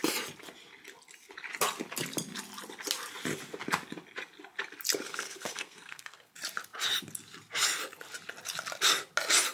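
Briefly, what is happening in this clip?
Close-up eating sounds of spicy kimchi stew: many sharp lip smacks, slurps and chewing noises, with a wooden spoon knocking against a bowl.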